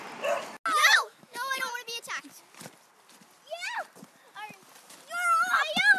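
Young girls' high-pitched wordless cries and squeals, several separate calls, some wavering, with short quiet gaps between.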